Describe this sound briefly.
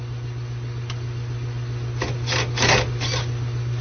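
Scattered sharp clicks and knocks of parts being handled in a UTV cab.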